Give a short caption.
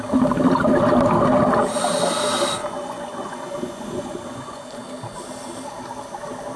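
Scuba regulator breathing heard underwater: three loud, rumbling swells of exhaled bubbles, with shorter hissing inhalations between them.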